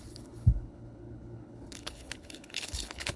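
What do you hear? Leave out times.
Paper wrapper of a hockey card pack being torn open and crinkled by hand.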